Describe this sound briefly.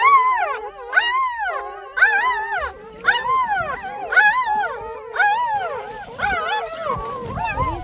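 A litter of young puppies whining and whimpering.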